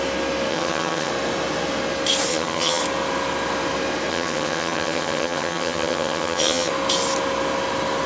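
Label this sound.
spray booth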